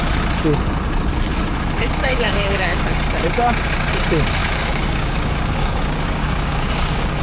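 Coach bus engine idling close by: a steady low rumble.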